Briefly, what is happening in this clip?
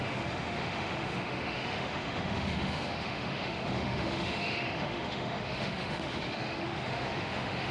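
Cabin noise inside a moving coach bus at highway speed.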